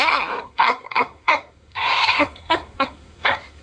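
A woman laughing in a string of short bursts with breaths between them.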